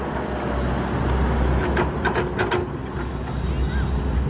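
Shantui crawler excavator's diesel engine running steadily under load as its bucket dumps dirt into a dump truck's steel bed, with a quick run of sharp knocks about two seconds in.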